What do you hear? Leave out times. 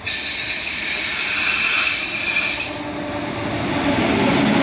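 DB regional express train of double-deck coaches hauled by a class 114 electric locomotive passing close at speed.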